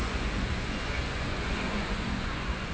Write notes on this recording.
At the intersection, Traffic Sound, Binaural recordings, Zoom H4n+ Soundman OKM II